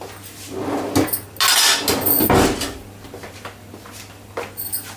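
Kitchen utensils clattering: a short noisy burst about one and a half seconds in, then a knock, with a few faint clicks afterwards.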